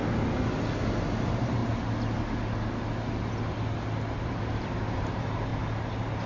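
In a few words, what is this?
engine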